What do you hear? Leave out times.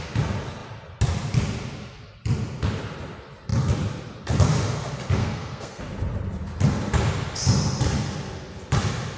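Basketballs bouncing on an indoor court floor.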